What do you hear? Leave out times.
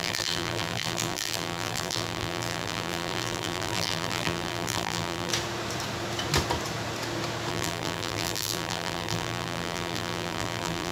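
Irregular clicks, taps and knocks of a heatsinked amplifier circuit board being handled and fitted back into a DVD unit's metal chassis.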